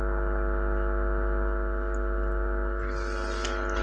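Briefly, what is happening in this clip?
Steady electrical mains hum with a stack of evenly spaced overtones.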